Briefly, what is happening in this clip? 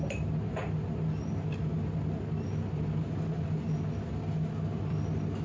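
Steady low hum of a running fan or motor, with a few short metallic clinks as a steel spoon and pan are handled.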